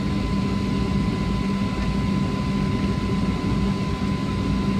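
Steady cabin noise inside a Boeing 757-300 airliner on its descent: the drone of the jet engines and rushing airflow, with a low steady hum and a faint thin whine above it.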